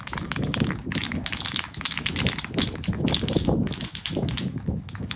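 An aerosol spray paint can being shaken hard, the mixing ball rattling rapidly inside to mix the paint before spraying.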